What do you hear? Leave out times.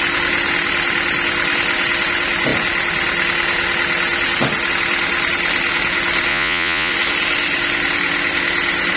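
Band sawmill running steadily without cutting, its drive and blade giving a constant hum with a high whine. A few short knocks come as the teak log is shifted onto the carriage.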